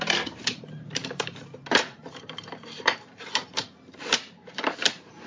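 Thin wooden strips clacking against one another and the wooden workbench as they are shuffled and lined up by hand: a quick, uneven run of sharp wooden knocks, the loudest about one and a half seconds in.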